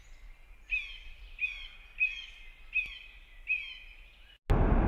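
A bird calling: about five short, high, downward-sliding chirps, repeated roughly every 0.7 seconds. Near the end the sound cuts abruptly to road traffic noise with a motorcycle engine.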